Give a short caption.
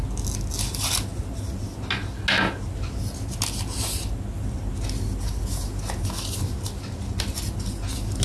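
Sheet of origami paper rustling and crinkling as it is folded and creased by hand, with scissors snipping into the paper. Scattered short crackles and snips.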